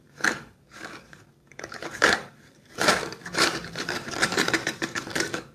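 A cardboard box of Eagle brand slate pencils being handled, with a few separate taps and rustles, then the slate pencils tipped out and clattering against each other onto a carpet: a dense run of clicks starting about two and a half seconds in and lasting over two seconds.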